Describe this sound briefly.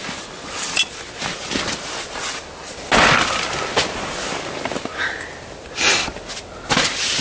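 Several separate sharp cracks and crunches, about five in all.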